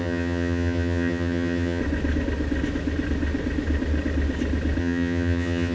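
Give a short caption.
A sailing yacht's inboard marine diesel auxiliary engine is running at low revs with an even pulsing beat while in neutral.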